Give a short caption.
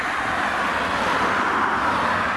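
Fendt tractor running as it pulls a twin-rotor hay rake through a field, the engine and rake rotors heard together.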